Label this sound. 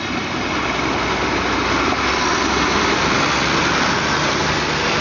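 tractor engine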